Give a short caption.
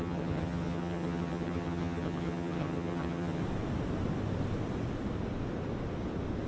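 Ocean surf washing onto a beach.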